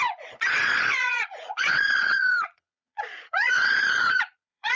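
A girl screaming in excitement over a video call, four long high-pitched screams with short breaks between them and a fifth starting near the end, loud enough to blow out her microphone.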